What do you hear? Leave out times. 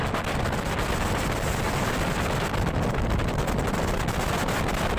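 Strong wind buffeting the microphone on the deck of a boat under way in rough sea, with water rushing against the hull; a steady, dense noise.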